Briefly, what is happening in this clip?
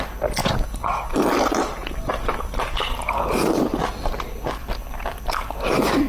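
Close-up eating sounds of noodles in soup.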